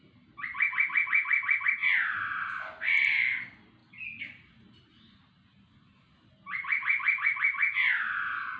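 Caged poksay rowo, a laughingthrush, singing the same phrase twice. Each phrase is a fast run of about nine repeated notes, then a falling slurred note and a loud harsh note. A short single note falls between the two phrases.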